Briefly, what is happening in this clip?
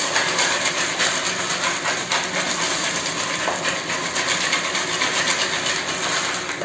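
Bee bread granules rattling and rustling over a queen-excluder grid as the wooden sifting tray is shaken back and forth, sifting out the wax crumbs.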